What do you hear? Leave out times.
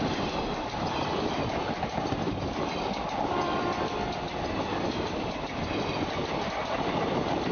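Passenger coaches of an express train, hauled by a WAP-4 electric locomotive, passing close by at speed: a loud, steady rumble with the wheels clattering over the rail joints.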